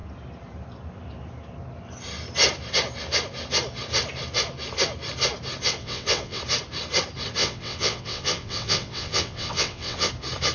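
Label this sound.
breathing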